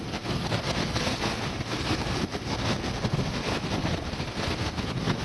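Wind buffeting the microphone and sea noise aboard a moving motor ship, as a rough, even rush. A couple of short high rising calls come right at the start.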